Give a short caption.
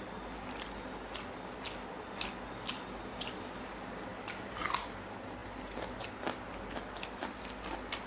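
Close-miked eating of rice and curry by hand: chewing, with frequent short, sharp wet mouth clicks and smacks scattered throughout, over a steady low background hum.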